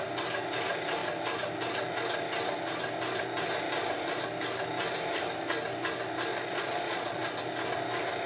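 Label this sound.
lathe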